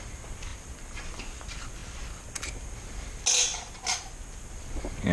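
Small metal hardware and tools being handled and rummaged through, with scattered light clicks and one sharp click about three and a half seconds in.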